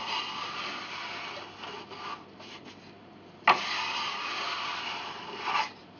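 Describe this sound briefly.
Rubbing and scraping on the wood of a piano pinblock in three strokes.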